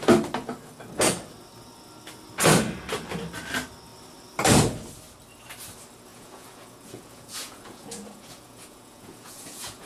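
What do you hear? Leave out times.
Irregular knocks and rubbing sounds with no speech.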